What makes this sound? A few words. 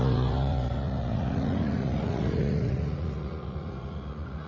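engine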